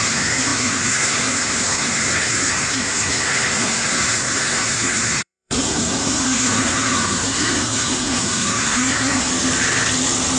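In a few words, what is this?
water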